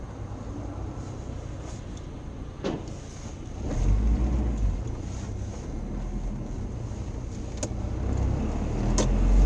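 Car engine and tyre noise heard from inside a moving car: a steady low rumble that swells about four seconds in and again near the end, with a few sharp clicks.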